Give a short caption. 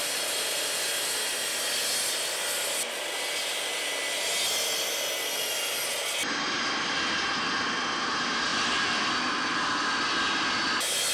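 Bosch GCM12SD 12-inch sliding miter saw running and cutting through wood, with a shop vacuum running for dust extraction.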